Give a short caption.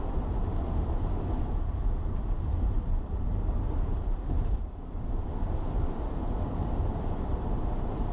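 Steady road and engine noise inside a Honda Accord's cabin at highway speed: a continuous deep rumble of tyres on pavement, with one brief lull late on.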